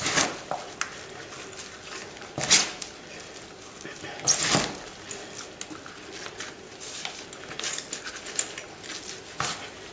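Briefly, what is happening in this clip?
Damp potting compost being scooped and pressed into a soil-block maker with gloved hands: irregular scraping and rustling of wet soil against the tool and the metal tray.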